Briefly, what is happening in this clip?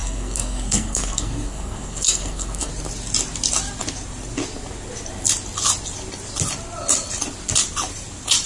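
Close-up mouth sounds of a person eating: chewing with irregular wet smacks and clicks.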